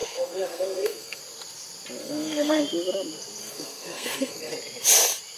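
Insects keep up a steady high buzz in the background. Wavering, voice-like calls come near the start and again in the middle. A short, sharp burst of noise, the loudest sound, comes about four and a half seconds in.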